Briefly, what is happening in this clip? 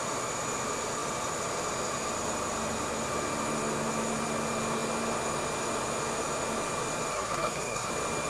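Cessna 208 Grand Caravan's Pratt & Whitney PT6A turboprop engine and propeller running steadily while taxiing, heard from inside the cockpit.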